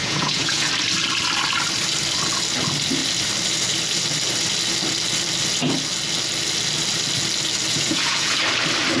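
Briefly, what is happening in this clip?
Water running steadily from a kitchen faucet into the sink.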